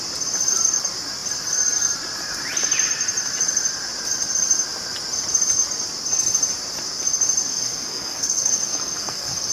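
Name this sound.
insects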